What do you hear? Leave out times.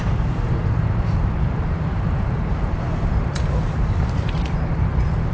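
Steady low outdoor rumble.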